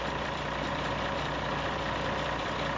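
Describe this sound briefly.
Cummins common-rail diesel truck engine idling steadily, running normally with its XPI injectors refitted.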